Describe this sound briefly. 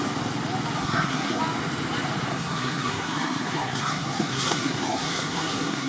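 Outdoor roadside ambience: steady road-traffic noise.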